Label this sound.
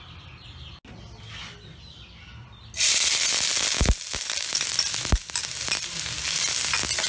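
frying onions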